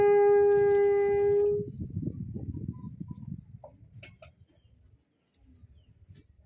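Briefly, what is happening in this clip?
A conch shell (shankh) blown in the temple ritual.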